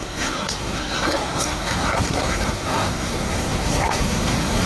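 Small splashes of water and scattered light clicks and knocks over a steady wash of outdoor noise, with one sharp click about a second in.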